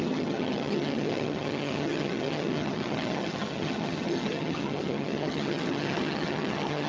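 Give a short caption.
Indian Railways passenger train running, heard from inside a general coach: a steady rumble with clatter of wheels over rail joints.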